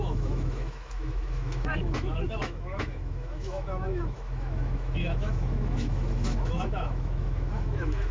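A boat's engine runs with a steady low drone beneath people talking, with a few sharp clicks.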